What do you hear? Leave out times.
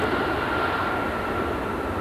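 Boeing 777-200ER jet engines during landing rollout: a steady rumble with a whine that slowly falls in pitch.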